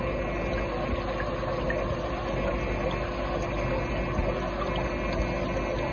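Aquarium filter running: a steady wash of moving water over a constant low hum, with faint ticks here and there.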